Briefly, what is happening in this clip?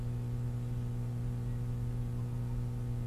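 Steady low electrical hum.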